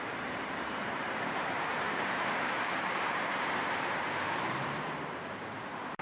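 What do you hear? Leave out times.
Steady rush of dense motorway traffic.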